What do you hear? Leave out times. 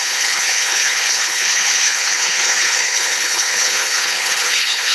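Angle grinder running steadily.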